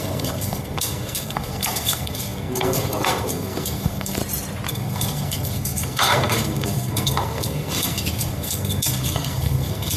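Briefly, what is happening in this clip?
Scattered light clinks and taps as a hand kneads and mixes mashed potato in a plate, the bangles on the wrist knocking together and against the plate, with a few sharper clicks now and then.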